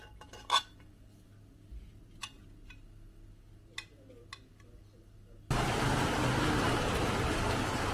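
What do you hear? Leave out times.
A few sharp clicks of cutlery against a china plate.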